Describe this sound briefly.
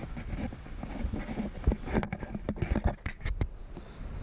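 Footsteps on the wooden sleepers and track of an old railway bridge.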